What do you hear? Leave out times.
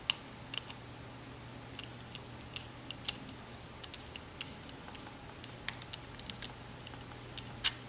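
Small irregular clicks and taps of a screwdriver working a set screw into the handle of a Bahco Laplander folding saw to lock the new blade in, over a low steady hum.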